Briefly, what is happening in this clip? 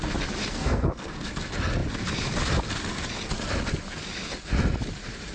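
Mountain bike riding a rocky, sandy trail: steady wind rush on the microphone and tyre noise, broken by frequent sharp knocks and rattles as the hardtail bike hits rocks.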